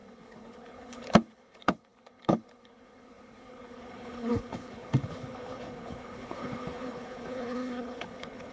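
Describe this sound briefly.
A mass of honeybees buzzing steadily, a low hum with a clear pitch.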